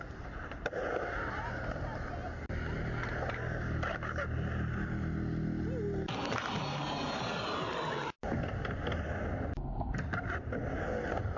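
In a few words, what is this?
skateboard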